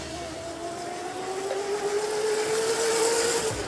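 Electric motor of a modified Power Wheels ride-on toy race car whining as the car speeds up, its pitch rising slowly and steadily, over a hiss; it cuts off suddenly near the end.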